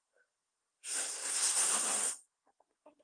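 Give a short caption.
A person eating close to the microphone.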